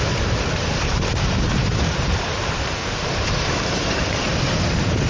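Sea water washing and lapping against shoreline rocks, a steady rushing wash, with wind buffeting the microphone as a low rumble. A brief knock sounds about a second in.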